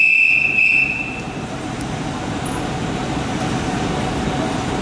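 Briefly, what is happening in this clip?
An approaching electric train's horn.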